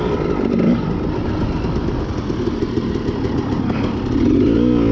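Dirt bike engine running as it is ridden over a dirt track; about four and a half seconds in the revs climb, then hold steady at a higher pitch.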